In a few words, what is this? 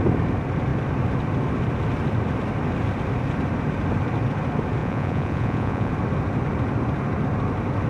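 car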